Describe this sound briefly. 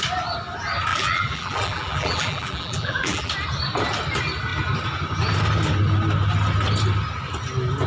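Live snakehead fish thrashing in a tub of shallow water as a hand gropes among them: irregular sharp wet slaps and splashes.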